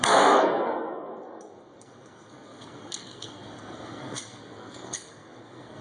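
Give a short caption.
Three handgun shots fired in an indoor range, each ringing out in a long echo off the walls.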